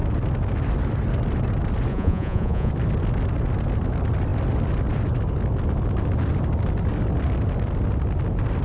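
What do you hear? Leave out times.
Triumph 900cc motorcycle engine running at a steady cruising speed, with a deep wind rumble on the microphone at a constant loudness.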